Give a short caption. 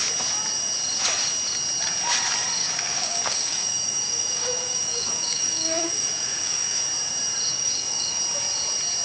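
Steady chorus of insects, crickets among them, trilling at several high pitches with a faint fast pulsing. A few faint clicks and short chirps are scattered through it.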